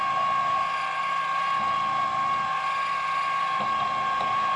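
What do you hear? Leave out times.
A small milling machine's spindle starts up abruptly and runs with a steady high whine while a small end mill drills an angled steam hole through a model steam whistle part.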